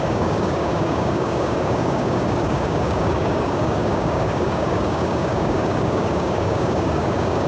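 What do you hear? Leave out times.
Creek water cascading over rock ledges into a pool: a steady, unbroken rush of churning whitewater.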